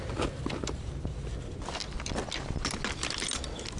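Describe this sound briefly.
Fishing tackle on a loaded sack barrow clattering and rattling as the barrow is handled and moved over gravel.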